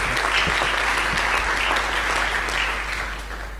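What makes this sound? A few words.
audience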